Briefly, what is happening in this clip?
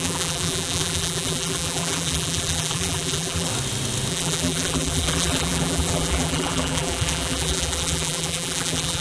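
Multirotor drone's electric motors and propellers whirring steadily, heard from the camera mounted on the drone, with wind on the microphone.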